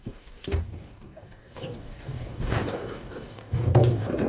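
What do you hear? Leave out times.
Knocks and bumps on an aluminum canoe as a person steps in from a wooden dock and settles aboard.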